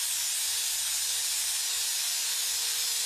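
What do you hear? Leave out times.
Electric angle grinder with a flap disc grinding the braking face of a steel brake rotor to roughen its glaze: a loud, steady rasp over the motor's whine.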